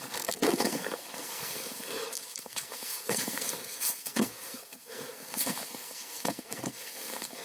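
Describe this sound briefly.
Irregular crunching and rustling of snow and gear as a snowboard and gloved hands move in soft snow.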